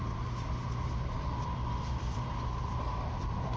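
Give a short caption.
Steady running noise inside a Tokaido Shinkansen car.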